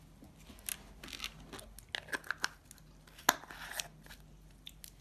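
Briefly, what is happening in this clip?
Small plastic clicks, taps and scrapes as a plastic nail swatch stick and acrylic powder jars are handled while a colour swatch is made.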